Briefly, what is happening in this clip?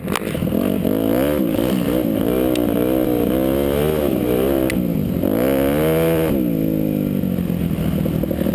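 Dirt bike engine being ridden hard on a sandy trail, its pitch rising and falling over and over as the throttle is worked, with a few sharp knocks and clatter from the bike hitting bumps.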